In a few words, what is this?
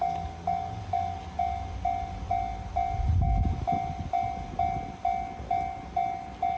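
railroad crossing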